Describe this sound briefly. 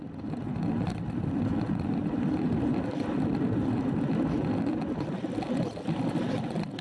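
Wind rushing over the microphone of a bike-mounted action camera, mixed with tyre noise on asphalt, as a road bicycle rides along at about 11 to 16 mph. It is a steady, rumbling noise that wavers in strength and drops briefly a few times.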